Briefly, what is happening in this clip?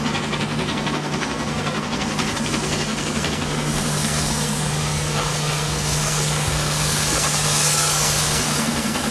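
A preserved steam locomotive hauling a passenger train past at close range, with continuous exhaust and running noise.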